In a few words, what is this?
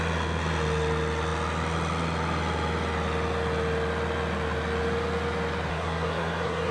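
tractor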